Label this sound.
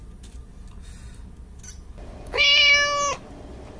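cat meow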